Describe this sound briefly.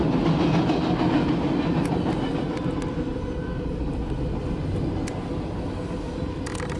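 CSX mixed freight train.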